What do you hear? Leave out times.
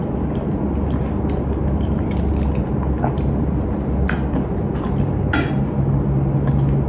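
Close-up eating sounds.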